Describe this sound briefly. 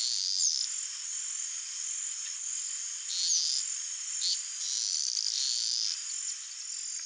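Wild animal chorus.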